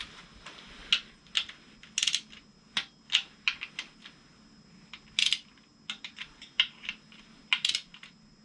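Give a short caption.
Socket wrench ratcheting in short, irregular runs of sharp clicks as the timing cover bolts are tightened to a 7 ft-lb torque spec.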